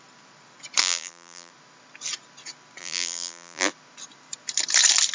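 Stack of Upper Deck Trilogy hockey cards being flipped through and shuffled by hand: a sharp card snap about a second in, a few soft ticks, then a quick run of card snaps and rustles near the end.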